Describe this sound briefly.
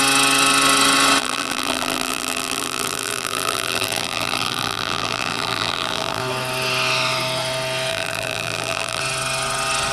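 Large radio-controlled scale model Bell 47G helicopter in flight, a steady whine of motor and rotors made of several pitched tones together.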